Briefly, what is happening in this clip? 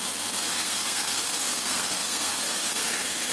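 Pressurised steam venting in a steady, loud hiss from a steam-curing lightweight concrete block moulding machine.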